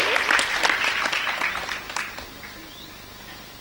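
Audience clapping, starting loud as the talk pauses and thinning out over about two seconds until only a faint background remains.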